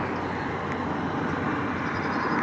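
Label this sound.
traffic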